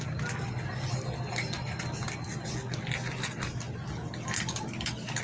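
Several cats crunching dry kibble from a plastic tub, a quick irregular run of small crunches and clicks, over a steady low hum.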